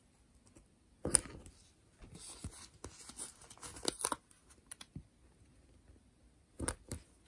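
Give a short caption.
Paper stickers being peeled off their backing sheets and pressed down onto card, with papery crackling and rustling and short light taps, in irregular bursts with pauses between.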